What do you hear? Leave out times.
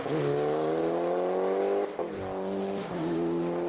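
Mitsubishi Lancer Evo IX rally car's turbocharged four-cylinder pulling hard away under full throttle.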